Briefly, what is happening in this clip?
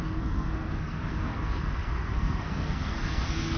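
Wind buffeting the microphone: a steady low rumble, with a faint steady hum showing up now and then.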